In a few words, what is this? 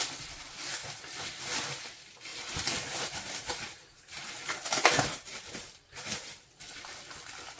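plastic wrap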